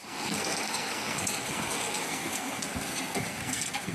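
Fly ash brick plant machinery running steadily, a mechanical noise with a few sharp clicks and rattles.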